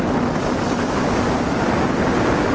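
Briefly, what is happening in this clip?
Steady rushing noise of wind buffeting the microphone mixed with the drone's propellers, recorded by the camera on a multirotor drone in flight.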